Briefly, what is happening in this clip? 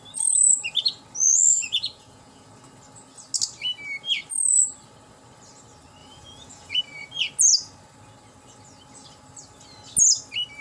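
Tledekan gunung (hill blue flycatcher) singing in a cage.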